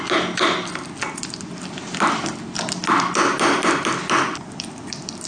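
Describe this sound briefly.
A metal spoon clinks and scrapes against a ceramic bowl as steamed pumpkin is mashed.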